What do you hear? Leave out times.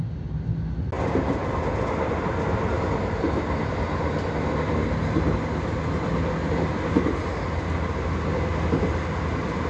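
A tram running on its rails, heard from inside the car: a steady rumble of wheels and running gear.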